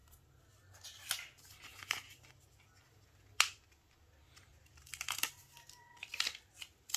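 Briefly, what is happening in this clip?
Vinyl stickers being peeled from their backing paper and pressed by hand onto a MacBook Air's aluminium lid: irregular crackles, ticks and small taps, over a steady low hum.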